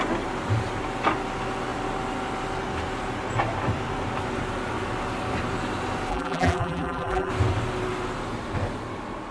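Tractor engine running steadily while digging, with occasional sharp knocks and clanks from the digging gear. The sound begins to fade out near the end.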